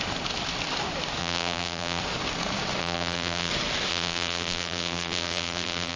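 Heavy rain and hail pelting a car's roof and windshield, heard from inside the cabin: a steady dense hiss packed with many small ticks of hits.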